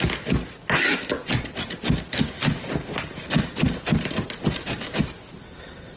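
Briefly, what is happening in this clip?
Chef's knife dicing an onion on a wooden cutting board.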